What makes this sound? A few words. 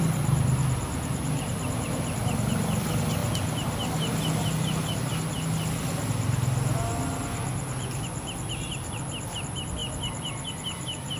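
bird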